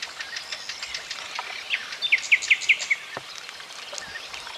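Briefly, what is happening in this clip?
Wild birds singing.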